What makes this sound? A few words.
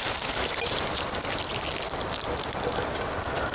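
campfire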